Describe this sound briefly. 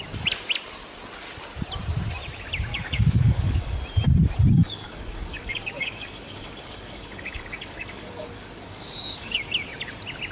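An insect's steady high-pitched trill runs throughout, with scattered short bird chirps over it. A few low muffled thumps.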